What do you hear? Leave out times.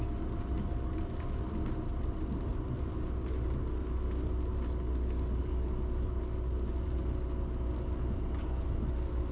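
RandstadRail light-rail tram on the move.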